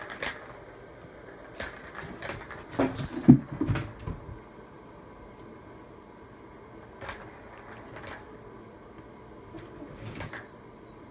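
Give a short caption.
A kitten batting at a plastic ball-track tower toy, the balls rattling and rolling around the tiers in irregular spells of clicks and clatter.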